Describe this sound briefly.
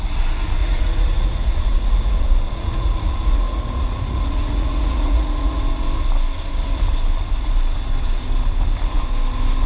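BMW E36 328is straight-six engine heard from inside the cabin under hard track driving. Its pitch climbs and drops again several times as the car accelerates, shifts and slows for corners, over heavy road and wind rumble.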